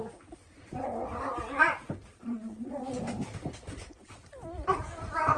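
Dalmatians whimpering and whining: several short pitched cries that rise and fall, one climbing high about one and a half seconds in and a lower held whine a second later.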